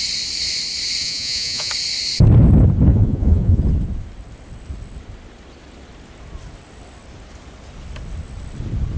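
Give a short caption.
A cicada singing.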